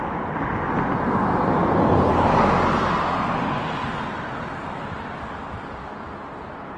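A road vehicle passing by: engine and tyre noise swells to a peak about two seconds in, then fades slowly.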